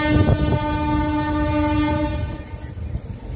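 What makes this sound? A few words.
train horn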